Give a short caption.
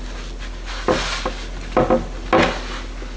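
Shortcrust pastry dough kneaded by hand on a wooden pastry board: a few short knocks as the hands press the dough down onto the board, with soft rubbing between them.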